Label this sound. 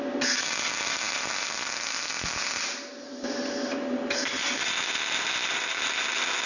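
MIG welder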